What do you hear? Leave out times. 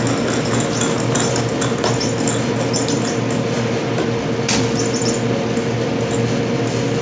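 Ten-week-old kittens playing around a fabric play tunnel and ball-track toys.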